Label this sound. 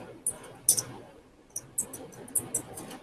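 keyboard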